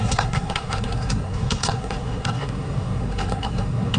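Computer keyboard typing: a run of irregular keystrokes as code is entered.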